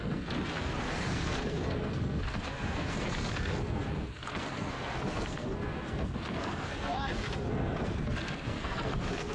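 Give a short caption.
Wind on the microphone and water rushing past a rowing quad shell, surging with each stroke.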